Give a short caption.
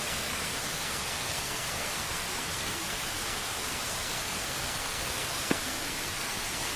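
Steady, even rushing hiss of forest ambience along a mountain trail.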